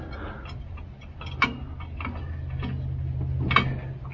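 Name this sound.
metal clamp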